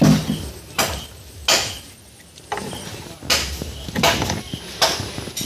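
Plastic knapsack sprayer tank being handled as formalin solution is mixed in it: about half a dozen irregular knocks and scrapes, each dying away quickly.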